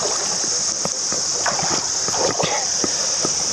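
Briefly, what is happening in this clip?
Hooked black bass splashing at the water's surface as it is scooped into a landing net, a run of short sharp splashes. Insects drone steadily and high-pitched throughout.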